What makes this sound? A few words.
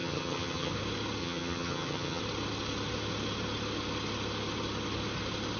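garbage truck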